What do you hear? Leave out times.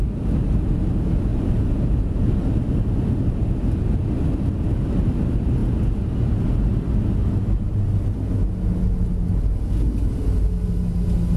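Boeing 737-700 cabin noise over the wing during landing rollout: a loud, dense rumble as the jet decelerates on the runway, with an engine tone falling slowly in pitch as it slows.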